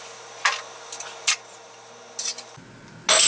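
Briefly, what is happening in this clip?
A scrap aluminum gear being worked out of the milling machine's saddle: a few light metal clicks.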